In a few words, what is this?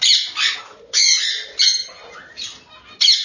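parrot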